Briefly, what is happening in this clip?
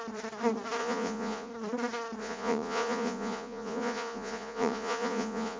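A small quadcopter drone hovering overhead.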